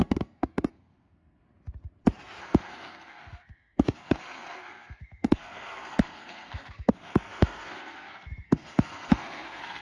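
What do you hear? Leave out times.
Aerial fireworks shells from a Pannella display bursting overhead.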